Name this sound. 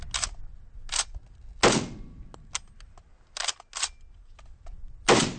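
rifle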